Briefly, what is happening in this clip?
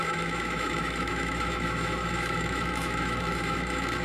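Homopolar motor running: a stack of disc magnets on a screw hanging from a magnet spins fast while a wire rubs against its side, making a steady rattling whir.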